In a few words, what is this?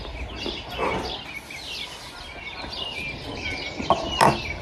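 bird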